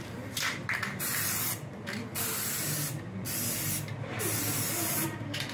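Aerosol spray paint can spraying a coat of paint in about five short bursts, each a hiss lasting half a second to a second, separated by brief pauses.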